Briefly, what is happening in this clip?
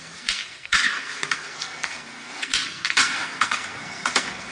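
Skateboard sounds from several raw clips: wheels rolling on concrete and wood, with sharp clacks of tail pops and board landings and the scrape of grinds on ledges and metal ramp coping.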